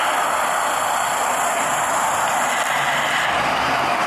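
Steady outdoor background noise of distant road traffic, with a faint low rumble rising near the end.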